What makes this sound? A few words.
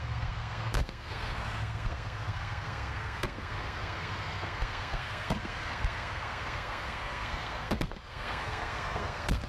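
fireworks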